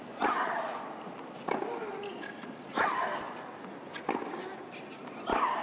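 Women's tennis rally on a hard court: five racket-on-ball strikes about 1.3 s apart, alternating louder and fainter as the ball goes back and forth. The louder strikes each come with a short vocal grunt from the hitter.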